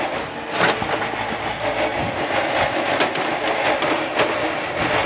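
Yanmar YB451 mini excavator's diesel engine running under load as the boom and bucket work, with a few sharp metal clanks from the machine.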